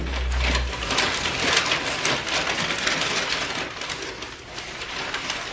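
Packing paper rustling and crinkling as hands dig into a cardboard box and lift out a paper-wrapped brake rotor. A low steady hum stops about half a second in.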